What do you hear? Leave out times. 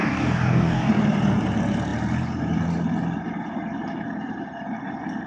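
Tractor diesel engine running steadily as it drives through a flooded paddy field.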